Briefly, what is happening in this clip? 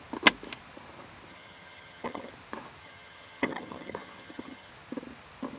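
Irregular wooden knocks and clatter of firewood or camp gear being handled and chopped, with three sharp strikes standing out among quieter handling sounds.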